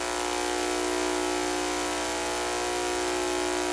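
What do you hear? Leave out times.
Steady electrical hum with a buzzing edge, one unchanging tone with many overtones, faint under the room.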